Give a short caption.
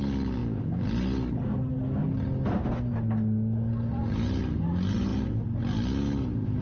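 Compact demolition derby car's engine revving up and down over and over.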